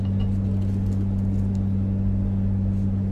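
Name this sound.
angle grinder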